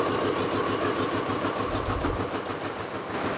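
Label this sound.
weaving loom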